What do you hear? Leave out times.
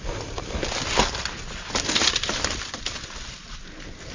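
Footsteps crunching through forest undergrowth.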